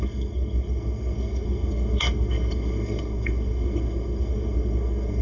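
Small handling sounds from a plastic squeeze bottle and metal measuring spoon while mustard is squeezed out: one sharp click about two seconds in and a few faint ticks, over a steady low hum of room tone.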